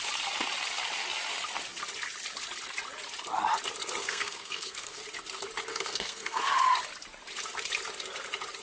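Water running and splashing, with many small clicks through it and two short pitched sounds about three and a half and six and a half seconds in.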